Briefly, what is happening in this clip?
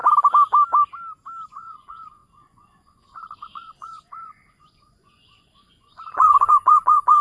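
Zebra dove calling.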